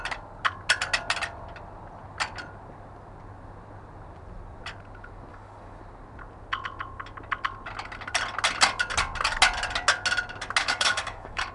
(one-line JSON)
{"title": "Knokke-Heist, Belgique - Flag in the wind", "date": "2018-11-17 17:50:00", "description": "On a sunny and cold winter evening, sound of a flag in the wind.", "latitude": "51.36", "longitude": "3.33", "altitude": "7", "timezone": "Europe/Brussels"}